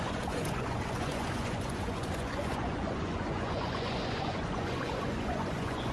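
A steady rushing background noise, with faint rustles and small ticks of grass and leaf litter as a cep mushroom is parted from the grass and cut from the ground with a knife.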